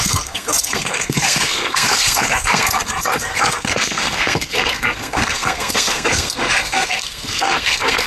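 Belgian shepherd dog panting, with irregular crunching steps on dry fallen leaves and dirt.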